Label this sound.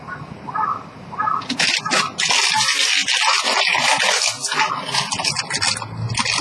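rustling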